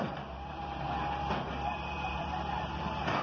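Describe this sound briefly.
Hitachi EX200 hydraulic excavator's diesel engine running steadily while the machine breaks down brick and concrete walls, with scattered knocks and crashes of falling rubble and a thin whine that comes and goes.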